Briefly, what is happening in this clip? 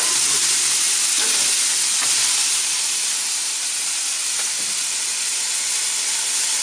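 Burger patties sizzling on a hot grill grate, a steady hiss.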